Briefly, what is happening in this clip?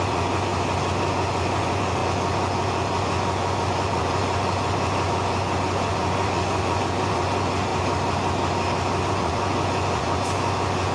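Thai railway diesel-electric locomotive idling at a standstill: a steady, loud engine hum with a low throb.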